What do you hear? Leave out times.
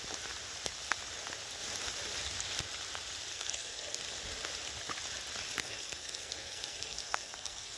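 Steady rain falling on leaves: a constant hiss with scattered louder drops ticking close by.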